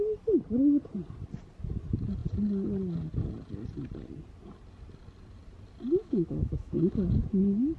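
A woman's wordless cooing and humming in three bouts of rising-and-falling calls, with low rumbling and rubbing as the colt's muzzle presses against the phone.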